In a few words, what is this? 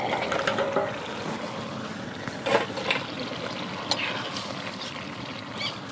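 simmering curry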